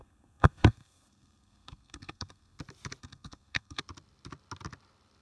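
Password being typed on a Mac keyboard: an uneven run of about twenty quick key clicks, after two louder knocks about half a second in.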